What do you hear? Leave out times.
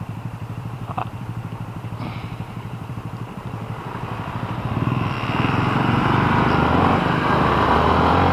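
Yamaha Sniper 155's single-cylinder VVA engine idling steadily.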